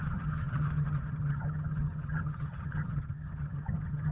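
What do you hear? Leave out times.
Small fishing boat on choppy water: a steady low rumble with frequent small knocks and slaps, from water lapping against the hull and wind on the microphone.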